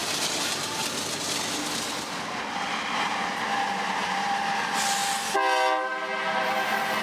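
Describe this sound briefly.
Union Pacific freight train rolling past with a steady rumble of wheels on rail.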